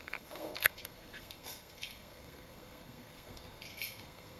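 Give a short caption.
Bichon Frisé puppies playing with toys on a towel over a wooden floor.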